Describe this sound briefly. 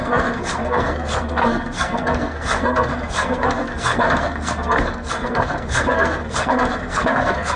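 1925 Hein 18 hp marine hot-bulb engine running.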